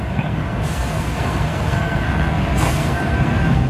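Norfolk Southern SD60E diesel-electric locomotives running past close by, a heavy low engine rumble with smoke at the exhaust showing the engines under load. A short hiss of air comes about three seconds in.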